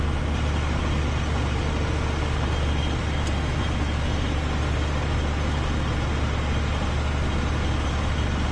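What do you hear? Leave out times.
Semi-truck's diesel engine running with a steady low drone, heard from inside the cab, with no change in pitch or level.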